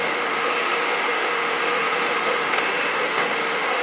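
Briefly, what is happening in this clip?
Small sharp scissors snipping into coat fabric: a few light clicks.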